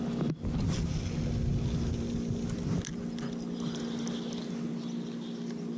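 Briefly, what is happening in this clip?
Boat motor idling with a steady hum. A couple of sharp clicks sound over it while a spinning rod is cast and reeled.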